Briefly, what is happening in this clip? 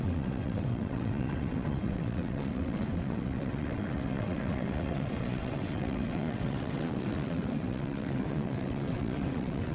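Freight train rolling steadily past close by: a continuous rumble of wheels with a clickety-clack over the rail joints as tank cars and other freight cars go by.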